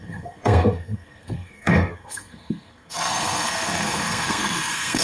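Two short knocks, then a steady sizzle starting about two and a half seconds in as boiled milk is poured onto hot roasted rava and vegetables in a pan on the stove.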